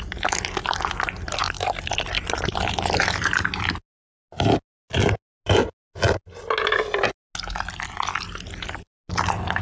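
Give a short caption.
Close-miked food-preparation sounds in quick cuts. First comes the wet churning of juice under a hand blender.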